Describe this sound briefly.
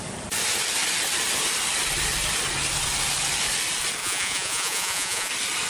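Handheld angle grinder with an abrasive disc sanding and shaping carved hardwood.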